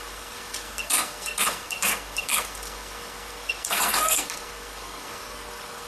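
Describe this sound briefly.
An automatic wire cutting and stripping machine: a few clicks and short faint beeps from its keypad as buttons are pressed.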